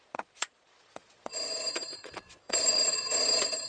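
A telephone ringing twice, each ring about a second long, just after the last beep of a number being dialled on a push-button phone.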